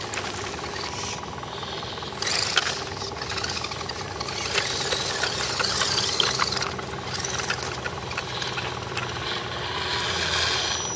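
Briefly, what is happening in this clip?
Radio-controlled scale crawler trucks driving over loose gravel: a steady drone from the electric motors and gearboxes, with scattered sharp clicks and crunches from tyres on the stones.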